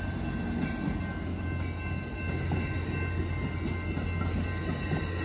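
Amtrak passenger train passing close by: the EMD F59PHI diesel locomotive's steady low engine hum, then bilevel passenger cars rolling past with wheel and rail rumble. A steady high ringing tone comes in about a second in.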